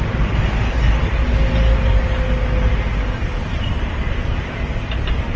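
Steady engine and road rumble heard from inside a moving tuk-tuk, with a few light clicks or rattles near the end.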